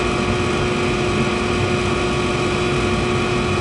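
Electric fan running steadily: an even rushing noise with a constant hum under it.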